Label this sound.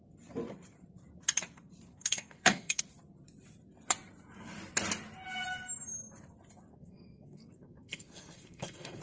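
hand tools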